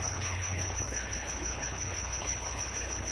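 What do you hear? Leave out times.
A cricket chirping in a fast, even pulse, with a steady low hum underneath.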